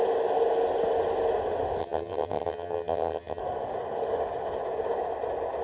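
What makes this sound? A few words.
model snow blower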